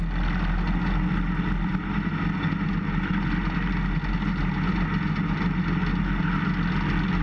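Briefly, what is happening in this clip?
Engine of a snowplow vehicle running steadily while its front plow blade pushes snow.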